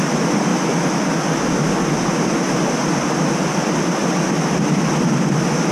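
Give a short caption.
Steady outdoor background rush, an even noise with no distinct events, plus a faint steady high hiss.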